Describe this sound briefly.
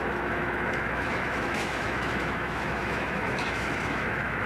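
Turbofan engines of an Airbus A320-family airliner at taxi thrust.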